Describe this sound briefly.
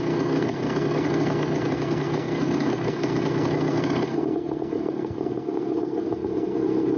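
1988 Kawasaki KX500's 500 cc single-cylinder two-stroke engine idling steadily through an FMF Fatty expansion chamber, with a fast, even pulsing from the exhaust.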